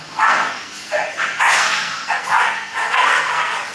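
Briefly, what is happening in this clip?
Dog barking, about five barks in quick succession, the last one drawn out a little longer.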